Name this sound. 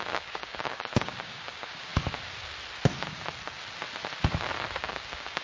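fireworks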